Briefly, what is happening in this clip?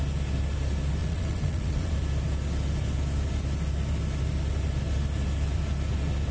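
Helicopter cabin noise in flight: a steady, loud low drone of the rotor and engine, with a few faint steady whines above it.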